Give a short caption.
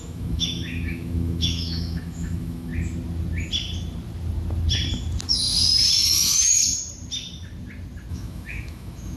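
Owls calling.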